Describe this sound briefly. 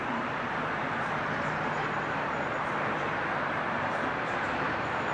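Steady outdoor background noise: an even rumble and hiss with a faint low hum underneath and no distinct events.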